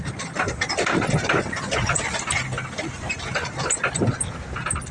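Boom truck's engine running under way, with many irregular knocks and rattles from the wooden pallets and cardboard bouncing in its open bed.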